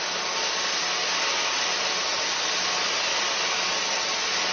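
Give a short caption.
DMG MORI CMX1100V vertical machining center high-speed milling a metal block dry with a Sandvik end mill in a hydraulic holder: a steady high hiss of the spindle and cut, throwing hot chips.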